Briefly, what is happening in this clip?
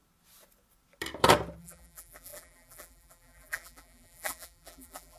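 Plastic shrink-wrap being cut and torn off small cardboard boxes, with crinkling and the boxes being handled, slid and knocked.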